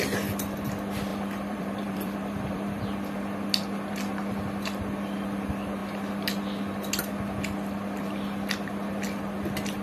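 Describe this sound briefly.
Eating by hand: rice and dal squished and mixed with the fingers on a steel plate, with chewing and scattered small clicks, over a steady low hum.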